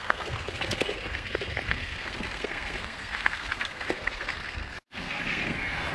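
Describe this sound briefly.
Wind rushing over the microphone of a camera on a moving bicycle, with tyre and road rumble and small rattles from the bike.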